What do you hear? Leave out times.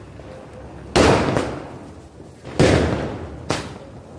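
Fireworks going off.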